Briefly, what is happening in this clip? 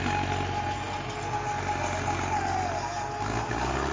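Mahindra Arjun 605 tractor's diesel engine labouring under a heavy load, pulling two sugarcane-laden trailers. The engine speed rises and falls several times.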